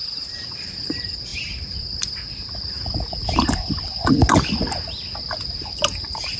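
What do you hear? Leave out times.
African elephant calf drinking with her mouth submerged in a concrete water trough: faint splashing and dribbling of water.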